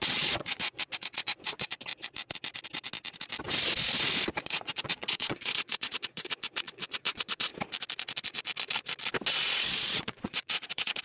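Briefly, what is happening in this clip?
Wire-feed MIG welder crackling in stop-start runs, welding thin sheet-steel floor seams and plug welds, with short pauses between beads.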